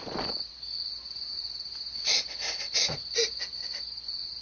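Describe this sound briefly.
Crickets chirping in a steady, high-pitched trill, with a few soft scattered knocks and scuffs.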